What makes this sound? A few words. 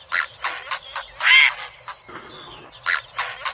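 heron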